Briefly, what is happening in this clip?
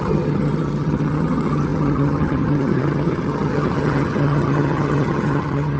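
A motor vehicle engine running with a steady low hum whose pitch drifts slowly, over a noisy background.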